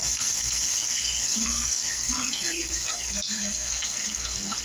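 Hot oil sizzling steadily in an electric deep fryer around a cornbread-breaded shellcracker that is frying golden brown, with small crackles throughout.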